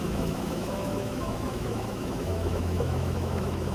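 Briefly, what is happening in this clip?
Heavy rain falling, a dense steady hiss.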